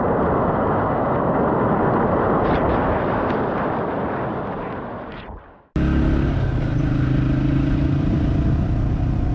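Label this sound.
waterfall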